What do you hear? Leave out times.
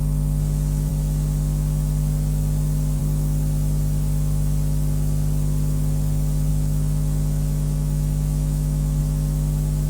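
Steady electrical mains hum with hiss and no other sound, unchanging throughout: the noise floor of a transfer of a silent home-movie film with no soundtrack of its own.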